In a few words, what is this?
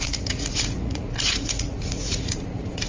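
parchment paper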